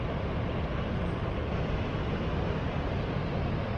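Waterfall pouring into a rocky gorge: a steady, even rush of falling water.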